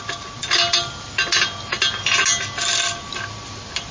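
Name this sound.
ratchet wrench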